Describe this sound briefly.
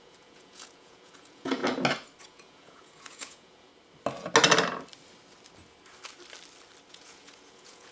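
Four clunks and clatters of a ceramic serving dish on a wooden cutting board.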